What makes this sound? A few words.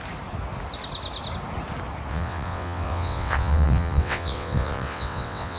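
songbird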